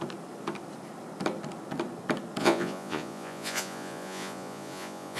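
Light, irregular key clicks, about a dozen, as a division is keyed into a calculator.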